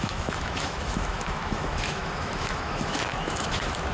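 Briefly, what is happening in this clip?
Footsteps of a person walking on a gravel trail strewn with dry leaves, a run of short irregular scuffs and crunches.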